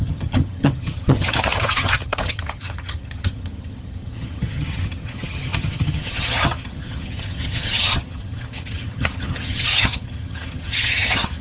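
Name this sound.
paper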